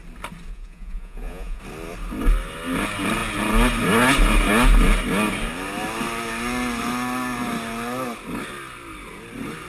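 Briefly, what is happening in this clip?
Dirt bike engine riding a trail, heard close up from the bike itself.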